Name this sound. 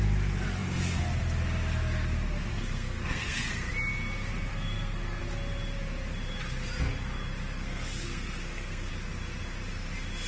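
forklift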